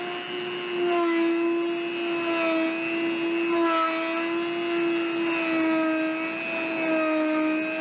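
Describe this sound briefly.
Dremel rotary tool set to 30,000 RPM spinning a 1.6 mm copper wire pressed against an aluminum oxide ceramic substrate in friction surfacing. Its steady whine slowly sinks in pitch and grows rougher.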